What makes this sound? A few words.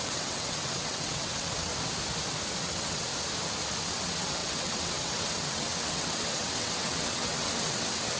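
stream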